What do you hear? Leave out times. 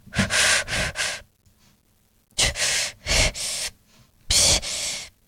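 A person's quiet breaths, sighs and under-the-breath mumbling in a few short bursts, with near silence between them.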